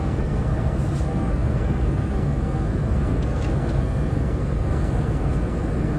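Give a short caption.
Diesel-electric freight locomotive engine idling while the train stands still, a steady low hum heard close up from the locomotive's roof.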